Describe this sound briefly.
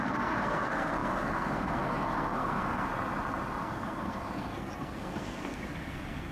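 A car driving past and away, its tyre and engine noise fading steadily, heard from inside a parked car.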